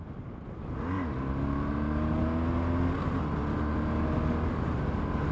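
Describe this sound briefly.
BMW R1200GS flat-twin motorcycle engine accelerating up through the gears, its pitch rising in several climbs that each drop back at a shift.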